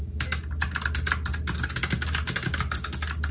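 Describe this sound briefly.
NuPhy Air75 low-profile mechanical keyboard with clicky blue switches being typed on fast.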